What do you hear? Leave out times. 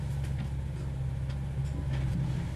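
CAT 307E2 mini excavator's diesel engine running steadily while it works, with scattered sharp clanks and knocks over the top.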